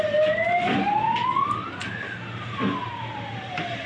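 A siren wailing, its pitch sliding low, climbing for about two seconds, then sliding low again. Scattered light clicks from metal parts being handled sound over it.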